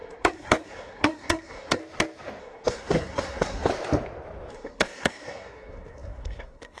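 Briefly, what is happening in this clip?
Glock 34 9mm pistol fired in quick strings of shots, several dozen in all, broken by short pauses between strings.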